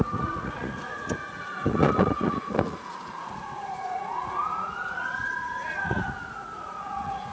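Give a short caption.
Police vehicle sirens wailing, the pitch slowly sweeping up and down.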